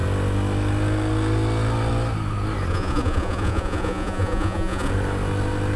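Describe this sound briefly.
Yamaha 125 motorcycle's single-cylinder four-stroke engine pulling hard, its pitch climbing as it accelerates.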